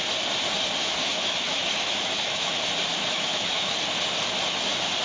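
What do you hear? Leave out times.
Rotary bottle filling machine running.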